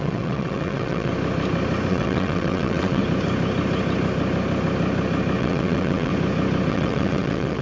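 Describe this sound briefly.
Vehicle engine idling steadily, heard from inside the car.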